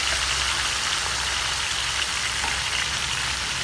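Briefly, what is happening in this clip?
Batter-coated banana pieces deep-frying in a wok of hot oil: a steady, dense sizzle.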